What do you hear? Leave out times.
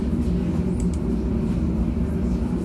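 A steady, low mechanical hum.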